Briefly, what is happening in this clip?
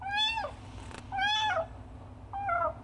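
A young kitten meowing loudly over and over, crying for its mother cat.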